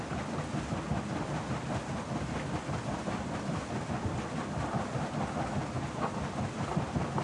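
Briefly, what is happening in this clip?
Water wheel of a working snuff mill turning, with water pouring and splashing off its buckets into the wheel pit in a steady, unbroken rush.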